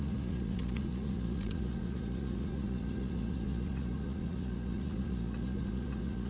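Chevrolet Caprice's engine idling steadily, with a few light clicks about a second and one and a half seconds in.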